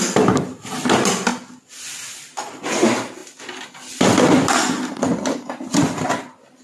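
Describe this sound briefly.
Bundles of paper banknotes being handled and loaded into a plastic ATM cash cassette.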